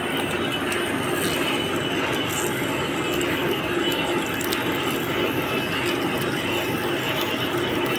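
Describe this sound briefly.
Metal lathe running steadily while a single-point tool cuts a coarse thread into a long steel screw shaft: a continuous machine hum and cutting hiss with a steady low tone, and scattered light clicks.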